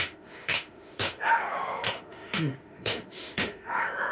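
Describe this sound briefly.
A run of about eight sharp slaps at irregular intervals, picture books being smacked together as they 'fight' a round.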